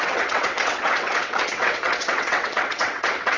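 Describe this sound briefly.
Audience applauding.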